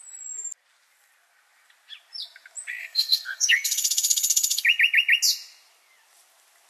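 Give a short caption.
A songbird singing at night: loud, varied phrases of rapid repeated notes, about seven phrases with short pauses between them.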